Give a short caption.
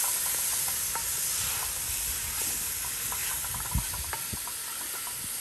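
Chopped onions, bell peppers and minced garlic sizzling in a black cast-iron pot while a wooden spoon stirs them, with scattered small taps and scrapes of the spoon against the pot.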